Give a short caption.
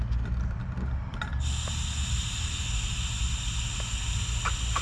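Blue butane cartridge camping stove being lit with matches: a few small clicks.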